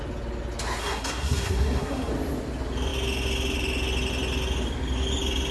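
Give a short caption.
Forklift engine running steadily.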